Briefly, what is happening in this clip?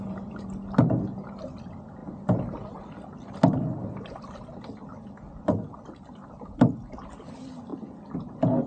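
Kayak paddle strokes.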